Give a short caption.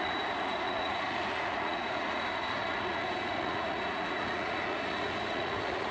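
Boeing 747-400 freighter taxiing past, its four GE CF6-80C2 turbofans running at low thrust with a steady roar and a high, steady turbine whine.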